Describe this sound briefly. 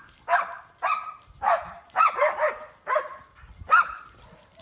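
Dogs barking at a horse in quick, repeated bursts of several barks at a time, with short pauses between bursts.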